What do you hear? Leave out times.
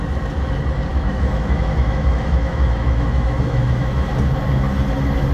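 Diesel-electric freight locomotive running light along a yard track, heard from its front coupler: a steady low engine drone with the wheels rolling on the rails and a few sharp clicks.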